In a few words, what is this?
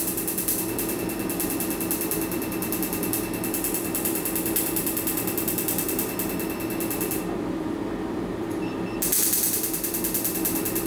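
tattoo-removal laser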